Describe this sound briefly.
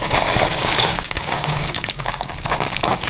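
Dry, brittle bar soap being crushed and crumbled by hand and sliced with a thin knife blade: a dense, irregular crackling and crunching.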